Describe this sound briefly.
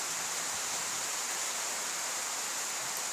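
Steady rain falling, an even hiss that holds without change.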